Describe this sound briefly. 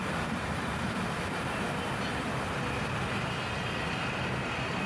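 Peppercorn A1 Pacific steam locomotive 60163 Tornado hauling a train of coaches away over the pointwork: a steady rumble of locomotive exhaust and rolling coach wheels.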